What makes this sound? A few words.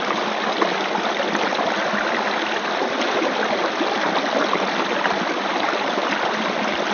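stream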